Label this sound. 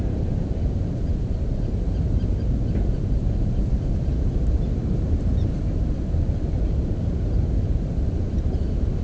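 rumble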